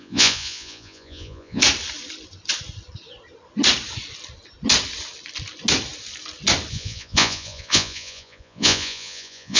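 A long thin stick beating a heap of well-dried bean plants, threshing the beans out of their pods by hand. About eleven sharp strikes, roughly one a second.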